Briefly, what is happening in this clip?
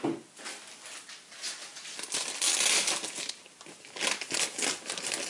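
A paperback manga volume being handled, its paper rustling and crinkling in irregular bursts.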